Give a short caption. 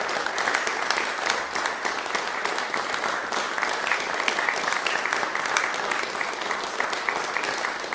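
Concert audience applauding steadily.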